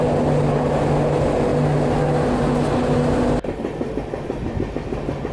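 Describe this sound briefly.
A locomotive running with a steady low hum.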